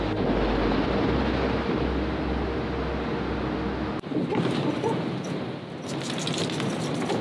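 Ocean surf washing steadily with a low rumble. About four seconds in it cuts to a camper van's open sliding side door: a sharp knock, a run of light metal jingling, and another sharp knock near the end.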